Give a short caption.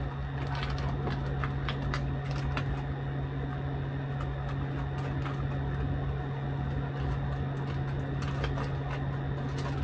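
A steady mechanical hum holding several fixed pitches, with scattered light crinkling and rustling as paper mite sachets are handled.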